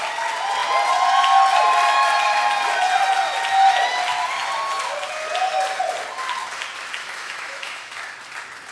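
Audience applauding and cheering, with whoops over the clapping. It is loudest in the first half and dies away over the last few seconds.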